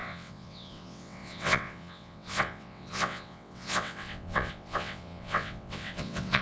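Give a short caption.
Chef's knife chopping on a wooden cutting board, cutting red chilli, garlic and fresh cilantro.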